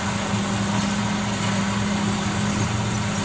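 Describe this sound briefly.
Small diesel locomotive's engine running with a steady low hum as it hauls a single coach.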